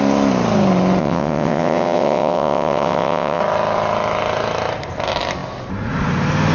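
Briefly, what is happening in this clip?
1989 Mercury Grand Marquis's 5.0-litre V8 through a new dual exhaust, accelerating hard in several short takes.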